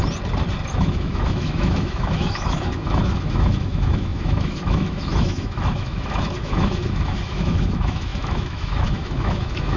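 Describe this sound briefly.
Fishing boat's engine running with a steady low rumble while the net is hauled aboard, with a quick rhythmic knocking from the hauling gear and the net working over the side.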